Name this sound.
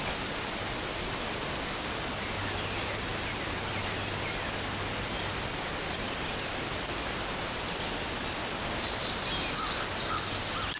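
warbler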